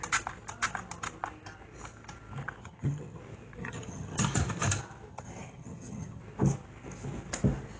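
Fast clicking of buttons on a small handheld device, pressed rapidly for about two seconds. Then a few louder knocks and thumps as the device is handled and set down, the loudest about halfway through and about two-thirds in.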